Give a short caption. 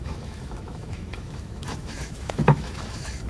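A chef's knife cutting raw pancetta-wrapped steak on a wooden cutting board.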